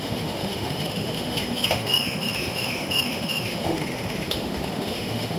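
A string of short, high chirping calls from an animal, about one and a half to three and a half seconds in, with a few sharp clicks, over a steady background hiss.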